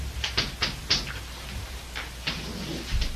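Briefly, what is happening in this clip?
Chalk scratching and tapping on a blackboard as lines and circles are drawn: short scratchy strokes in several bursts with pauses between.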